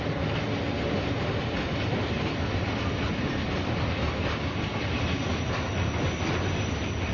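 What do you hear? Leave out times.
060-EA (LE5100kW) electric locomotive approaching with a steady multi-tone electrical hum that grows steadily louder.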